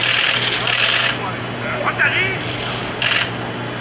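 Football training drill: players' brief shouts and calls, with a few short sharp sounds of footballs being struck, over a steady low hum.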